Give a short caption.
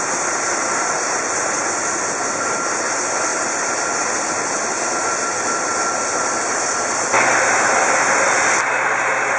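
Boeing 747-400's Rolls-Royce RB211 turbofans running at taxi power as the airliner taxis: a steady jet whine over a dense hiss.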